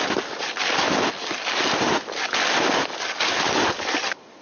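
Footsteps on snowshoes crunching through snow, about a step every half second, cutting off abruptly near the end.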